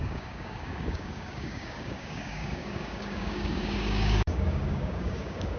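Outdoor street traffic with wind buffeting the microphone, a vehicle passing louder from about two and a half seconds in; the sound cuts off abruptly about four seconds in, giving way to a lower, steadier hum.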